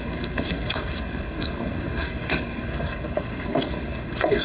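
A spoon stirring tahini salad dressing in a small metal bowl, clinking lightly against the bowl about once a second.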